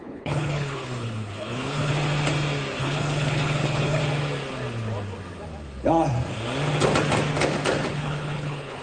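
Volkswagen Polo's engine revved hard over and over, holding high revs between quick dips as it spins its tyres in a smoky burnout. In the second half the crowd shouts over it and a string of sharp cracks rings out.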